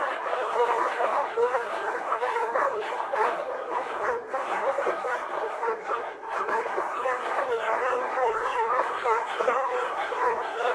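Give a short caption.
Many shelter dogs barking and yipping at once, a continuous din of overlapping barks with no pause.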